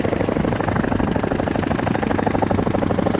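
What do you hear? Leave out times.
Boeing CH-47 Chinook tandem-rotor helicopter flying past low.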